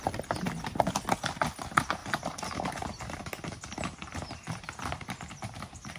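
Hooves of several saddled horses walking on a dirt trail, an irregular clip-clop that grows fainter as the horses move away.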